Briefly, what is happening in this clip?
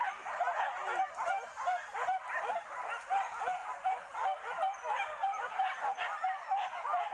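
A pack of leashed hunting dogs yelping and barking excitedly, many short high calls overlapping without pause.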